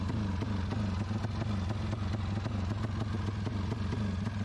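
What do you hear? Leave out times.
Drag-race motorcycle's engine running loudly at a steady pitch, held without a break.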